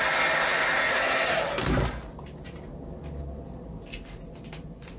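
Heat gun blowing steadily, then stopping about two seconds in with a sharp click; after that only faint, scattered light ticks.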